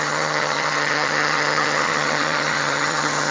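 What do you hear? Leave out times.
Electric delta (detail) sander running steadily, its triangular pad sanding the corners of a wooden door panel. A constant motor hum over the hiss of the abrasive on the wood.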